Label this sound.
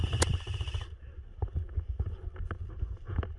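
airsoft rifle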